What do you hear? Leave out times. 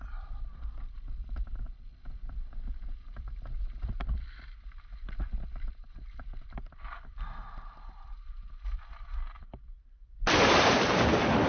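Mountain bike descending a dirt trail, heard from an action camera: wind buffeting the microphone over the rumble of tyres on dirt and the rattle and knocks of the bike.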